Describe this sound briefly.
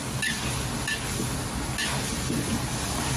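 A metal wok spatula scrapes and knocks against a carbon-steel wok as a large batch of sliced pork stir-fries with a steady sizzle.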